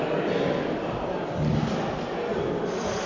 Dehrn, public hall, after funeral feast - after funeral feast, women collecting dishes
wed 06.08.2008, 16:35
after funeral feast in the public hall, women cleaning up, collecting dishes